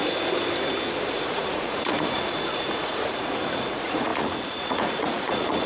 Meggenhorn, Schweiz - Raddampfer
Anlegen eines Raddampfers am Steg.
Juni 2001
Tascam DA-P1 / 1. Kanal: TLM 103, 2.